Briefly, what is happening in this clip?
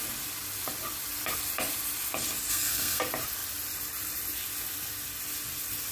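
Diced onion sizzling in oil in a frying pan, with a steady hiss.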